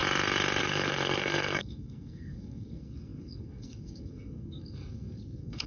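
A loud, dense, steady noise cuts off suddenly about one and a half seconds in. It leaves quiet outdoor ambience with a few faint bird chirps, then two sharp clicks near the end.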